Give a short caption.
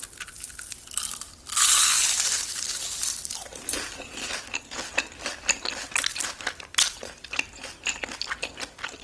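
Crunching bites into panko-breaded fried shrimp, with crisp crackling chewing between bites.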